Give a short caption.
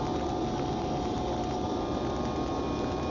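Steady jet airliner cabin noise during the climb after takeoff: the drone of the wing-mounted jet engines and the rush of air past the fuselage, heard from a seat beside the wing, with a few faint steady whining tones on top.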